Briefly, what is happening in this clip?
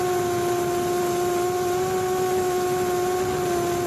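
Explorer LR FPV quadcopter's motors and propellers whining steadily in flight, with rushing air.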